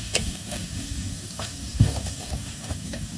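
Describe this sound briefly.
Collapsible net crab trap being handled in a small boat: a handful of sharp knocks and rattles of its wire frame against the hull, spread out over a steady low rumble.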